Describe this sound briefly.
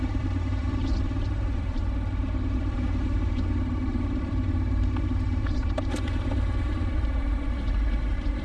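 Ducati Monster R's L-twin engine running at a steady cruising pace, heard from on the bike.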